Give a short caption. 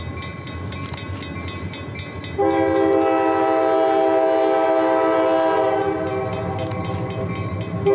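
A grade-crossing bell dings steadily as a freight train led by 4-axle EMD diesel locomotives approaches.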